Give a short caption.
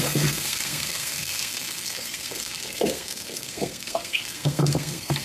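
Gnocchi sizzling in butter in a nonstick frying pan, with a steady hiss.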